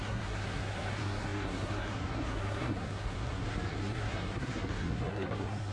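Center-console boat running at speed: heavy wind on the microphone and water rushing past the hull over a steady low engine drone.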